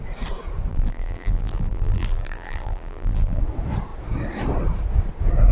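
Gusty wind buffeting the microphone with a heavy low rumble, over footsteps on a woodland floor of dry pine needles and twigs, a short tick about every half second.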